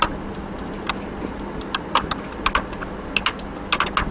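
Computer keyboard typing: faint, irregular keystroke clicks in short runs.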